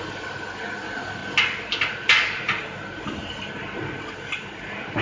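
Metal scoop knocking and scraping against a stainless-steel cooling tray while caramel-coated mushroom popcorn is scooped and spread, with a cluster of sharp clanks around two seconds in and another near the end, over a steady machine hum.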